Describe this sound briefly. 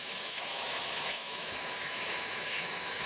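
Handheld stick vacuum cleaner running steadily, a high motor whine over an airy suction hiss, its nozzle drawn through a cat's fur.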